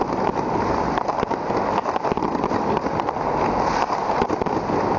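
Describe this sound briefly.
Aerial fireworks bursting overhead in a continuous barrage: a dense, unbroken stream of pops and crackling with no pauses.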